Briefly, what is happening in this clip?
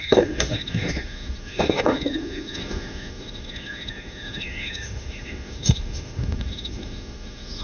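Sparse light clicks and taps of small watercolour half pans being handled and set against a metal palette tin.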